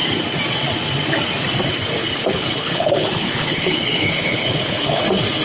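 Underwater hydrophone recording of orcas: short pulsed calls about two, two and a half and five seconds in, and a few faint rising whistles, over a steady underwater hiss with a thin high tone throughout.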